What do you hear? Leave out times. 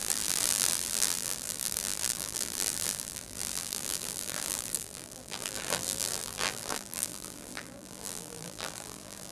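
Dry twigs rustling and crackling as a bundle of them is handled and bound into a broom, with many sharp snaps among the rustle.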